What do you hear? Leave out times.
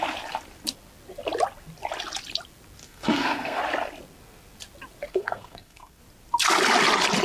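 Liquid poured and splashing in about four separate bursts.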